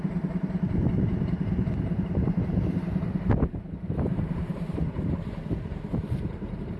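Locomotive engine running steadily, with wind buffeting the microphone and rumbling over it from about half a second in. A couple of sharp knocks come near the middle.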